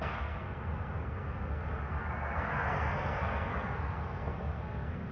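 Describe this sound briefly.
Norfolk Southern train passing: a steady low rumble of wheels on the rails.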